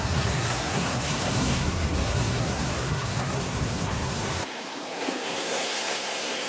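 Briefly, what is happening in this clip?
Lake waves washing and breaking against an icy rocky shore, a steady rushing surf.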